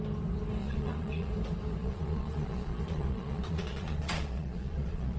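Replica heritage streetcar running along its track with a steady low rumble, a few clicks, and a brief hiss about four seconds in.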